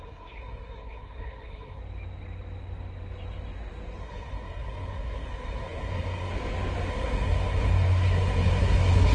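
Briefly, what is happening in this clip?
Birds chirping faintly while a Class 66 diesel locomotive, with its EMD two-stroke V12 engine, approaches with a freight train.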